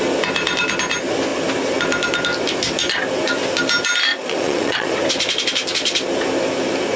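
Hand hammer striking a red-hot wrought-iron axe head on the anvil, in several quick runs of blows separated by short pauses, each blow ringing from the anvil and hammer.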